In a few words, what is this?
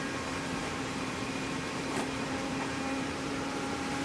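electric motor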